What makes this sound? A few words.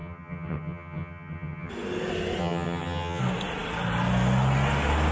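vehicle engine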